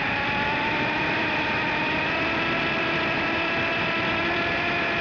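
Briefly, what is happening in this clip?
HPI Savage X SS nitro RC monster truck's two-stroke glow engine running at high revs, heard close up from on board the truck.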